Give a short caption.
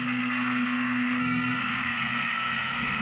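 Steady drone of an RC model airplane's motor and nose propeller heard from on board, with air rushing past. The pitch shifts slightly and a lower hum comes and goes a few times.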